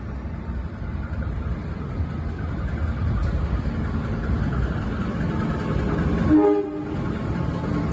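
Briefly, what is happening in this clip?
Diesel-electric locomotive-hauled passenger train approaching and running through a station: the rumble builds as it nears.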